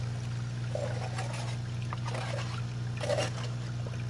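Homemade froth flotation cell running: a steady low motor hum from the agitator, with the aerated slurry bubbling and trickling over the lip. Three short splashes stand out at about one, two and a half, and three and a quarter seconds in, the last the loudest.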